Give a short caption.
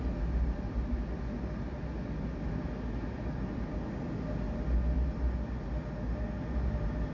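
NS intercity train of double-deck coaches rolling through an underground station, with steady rumble and rail noise.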